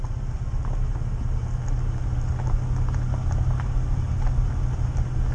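Car driving on a wet road: a steady low drone from the engine and road, with tyre hiss and scattered small ticks.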